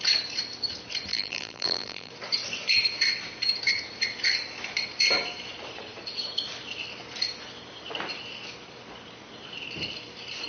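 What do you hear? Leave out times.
Live improvised sound-art.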